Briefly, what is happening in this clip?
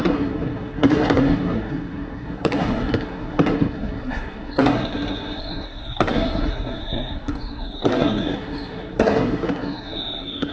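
Fireworks display: aerial shells bursting one after another at irregular intervals, each bang trailing into a rolling echo.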